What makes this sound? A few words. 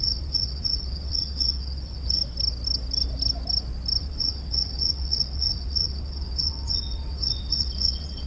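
cricket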